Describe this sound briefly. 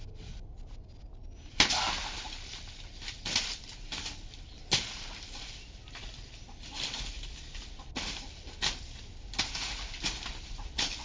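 A hand farming tool striking and scraping the soil and dry vegetation while clearing ground, with rustling of dry leaves and stalks.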